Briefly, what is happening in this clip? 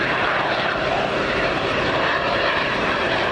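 Jet engine noise from a delta-wing fighter jet flying a display.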